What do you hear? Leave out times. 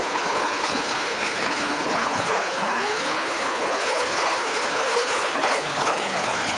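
Monster truck engines revving hard under full throttle as two trucks race up a steep dirt hill-climb, the engine pitch rising and falling repeatedly.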